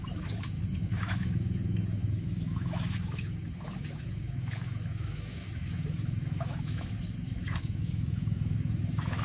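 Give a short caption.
Insects droning steadily at one high pitch, with scattered clicks and knocks.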